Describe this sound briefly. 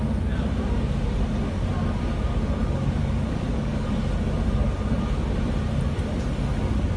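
Steady low drone of a harbour ferry's engines while it is underway, with a constant hum and no change in pace.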